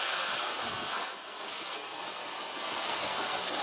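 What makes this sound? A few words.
steam train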